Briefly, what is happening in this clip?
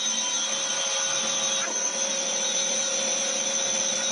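Vertical milling machine cutting steel: the spindle runs with steady high tones over a grinding noise as the cutter machines the edge of a steel wrench jaw.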